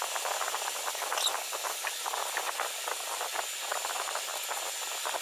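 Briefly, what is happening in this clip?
Hands handling the small plastic discs and rod of a miniature model harrow, making dense small clicks and rustles.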